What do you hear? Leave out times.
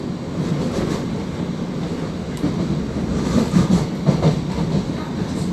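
Running noise inside the carriage of an electric multiple-unit train travelling at speed: a steady low rumble of wheels on rail.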